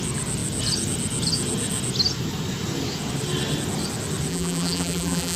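Insects trilling steadily in a high, fast-pulsing buzz, with short high chirps every second or so over a low background hum.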